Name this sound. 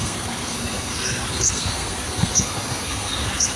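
birds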